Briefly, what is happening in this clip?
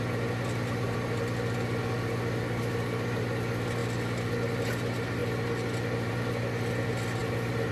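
Tractor engine and a mounted carrot-topping machine running steadily as it cuts the green tops off rows of carrots: a constant, unchanging low hum.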